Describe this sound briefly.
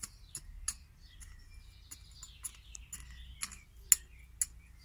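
Small hand hoe striking into dry soil and holly roots.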